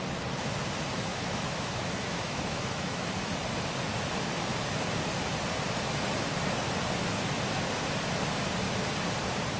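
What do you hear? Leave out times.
Waterfall and shallow river rapids rushing steadily.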